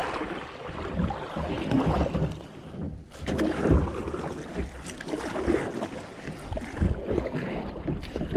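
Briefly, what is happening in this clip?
Kayak paddle strokes, the blades dipping and splashing through pond water stroke after stroke at a hard racing pace.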